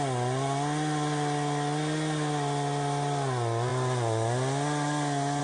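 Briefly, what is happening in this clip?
Petrol two-stroke chainsaw running at high revs while cutting through a fallen black locust trunk. Its pitch dips briefly a few times as the chain bogs in the wood.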